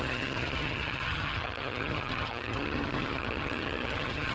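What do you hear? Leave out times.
Hardtail mountain bike descending a dry dirt and gravel trail: tyres crunching and rolling over the loose surface, with repeated rattles and knocks as the bike jolts over bumps.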